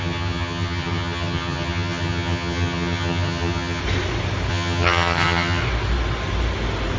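Steady low rumble of a cruise ship's machinery and air handling. About four and a half seconds in, a sudden loud hiss fades away over about a second.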